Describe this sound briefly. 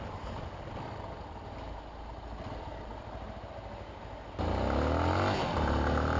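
Yamaha Lander 250's single-cylinder engine running under way through city traffic.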